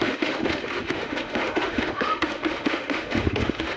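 Irregular taps and knocks of footsteps on a floating walkway made of plastic cubes, several a second.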